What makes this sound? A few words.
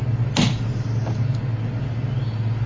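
push-tab clip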